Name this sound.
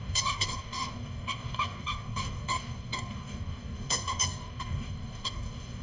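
puppy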